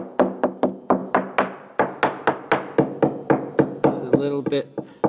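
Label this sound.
hammer tapping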